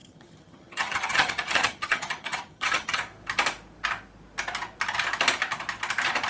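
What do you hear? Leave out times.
Computer keyboard being typed on in quick bursts of clicks with short pauses between them.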